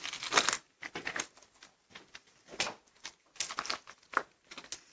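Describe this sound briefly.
Footsteps crunching and scraping over rubble and debris inside a small ruined room, in irregular bursts.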